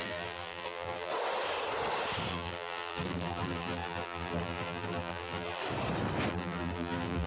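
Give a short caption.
Freight train of tank wagons, hauled by electric locomotive E37503, passing close by: a loud steady rumble of wheels on rail, with a few sharp clacks as the wheels cross rail joints.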